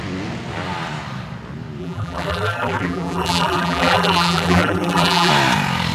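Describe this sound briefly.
Motocross dirt bike engines revving up and falling off again and again, the pitch rising and dropping as the bikes go round the track.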